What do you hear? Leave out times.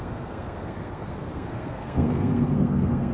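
Mercedes-AMG GT's twin-turbo V8 at speed: a steady rush of wind and road noise.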